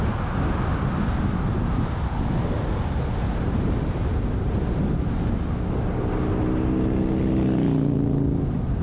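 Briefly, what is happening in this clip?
Steady, heavy wind buffeting on the microphone of a GoPro with no wind screen, riding a bicycle into the airflow.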